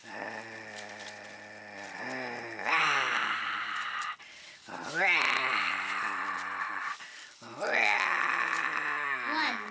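Dinosaur roars: a series of long, low roars, several opening with a rising glide.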